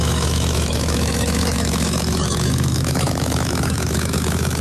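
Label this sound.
drag car engine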